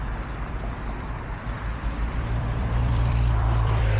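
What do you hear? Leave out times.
Road traffic on a wide city street: a steady rumble of passing cars.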